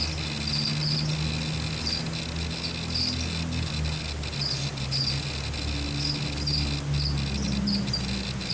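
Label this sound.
cricket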